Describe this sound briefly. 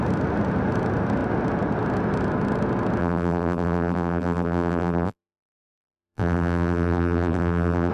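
Big truck's diesel engine droning steadily over road noise, heard from inside the cab.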